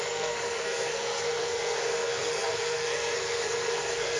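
Tractor engine running at a steady speed behind a tile plow set in the ground: an even hum with one constant tone over a noisy haze.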